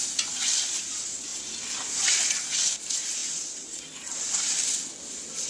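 Scythe blade swishing through meadow grass, one mowing stroke about every second.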